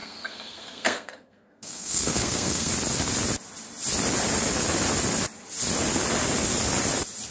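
A Diamond aluminium pressure cooker whistling: a click about a second in as the whistle weight is seated on the steam vent, then four loud spells of shrill steam hiss broken by short gaps. Each whistle is steam venting past the weight once the pressure has built, counted to time the rice's cooking.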